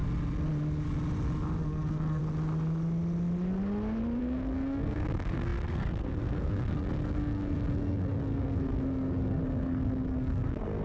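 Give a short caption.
Sport bike engine heard from the rider's seat.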